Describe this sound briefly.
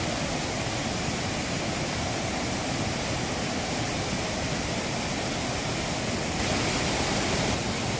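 Mountain stream rushing in whitewater cascades over boulders: a steady, even rush of water, its level stepping abruptly up or down a few times.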